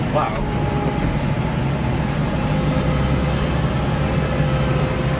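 A Kubota tractor's diesel engine and its front-mounted snowblower run steadily, heard from inside the cab, as a continuous low drone with a faint steady whine on top, while the blower clears wet slush.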